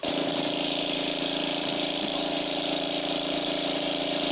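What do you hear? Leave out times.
A small engine running steadily at an even idle.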